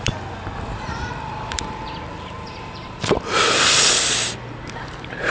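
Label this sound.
breathing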